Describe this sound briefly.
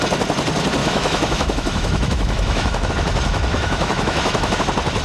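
Boeing CH-47 Chinook twin-rotor helicopter running on the ground with both rotors turning: steady rotor beat under a high turbine whine from its twin turboshaft engines.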